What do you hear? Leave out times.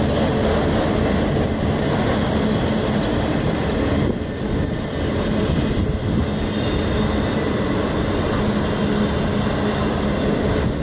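Freight train of empty auto rack cars rolling past, steel wheels on the rails making a steady rumble with a faint constant hum.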